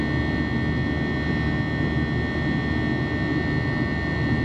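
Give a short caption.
Cabin noise in a Boeing 737-800 climbing after takeoff: its CFM56-7B turbofan engines running steadily, a low rumble with a high whine held at one pitch.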